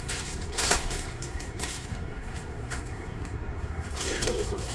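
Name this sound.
card pack wrapper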